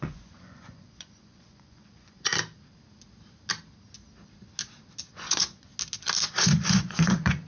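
Steel marbles clicking as they pass one by one through a hand-held marble-gate prototype: single sharp clicks every second or so, coming closer together after about five seconds. The marbles are rolling freely now that the correct, thinner tube is fitted. A voice comes in near the end.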